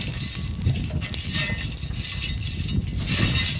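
Cooking oil sizzling on a very hot plancha: a steady hiss with irregular crackles.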